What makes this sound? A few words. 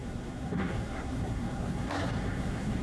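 catcher's mitt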